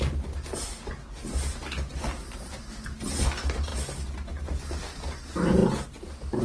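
Small dog panting and giving short play vocalisations while wrestling a kitten, with scuffling on carpet. Two short, louder calls come near the end.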